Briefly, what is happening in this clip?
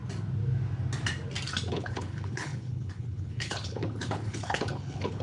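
Die-cast toy cars clinking and clattering against each other and a hard ledge, in quick clusters of sharp clicks, with occasional splashes as they drop into water.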